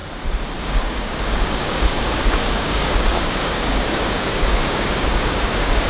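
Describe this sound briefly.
Steady rushing of a mountain river and waterfall in the gorge below, mixed with wind gusting on the microphone as a fluctuating low rumble.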